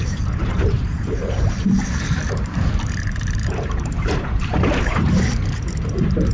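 Spinning reel being cranked and clicking, with a few knocks, while a strong hooked fish holds its ground and takes line, over a steady low rumble of wind and water around the boat.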